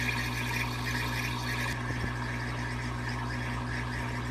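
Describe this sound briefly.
Aquarium filters running: water pouring and trickling from the outflow over a steady pump hum.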